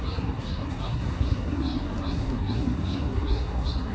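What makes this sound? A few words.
bird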